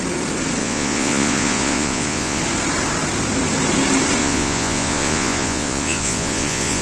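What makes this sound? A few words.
vehicle engine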